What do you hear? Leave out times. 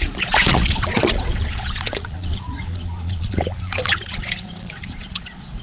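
Water splashing and a few light knocks at the side of a kayak as a hand lets a caught bass back into the water.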